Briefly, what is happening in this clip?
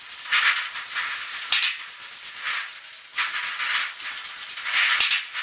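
Airless spray gun fed by a Graco Xtreme 45:1 sprayer, hissing in short repeated bursts as the trigger is pulled and released on each rapid pass of insulation coating.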